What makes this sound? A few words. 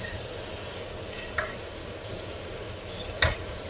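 frying pan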